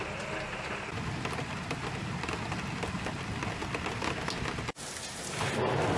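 Heavy rain falling steadily onto a flooded street and roofs, then a loud rumble of thunder near the end.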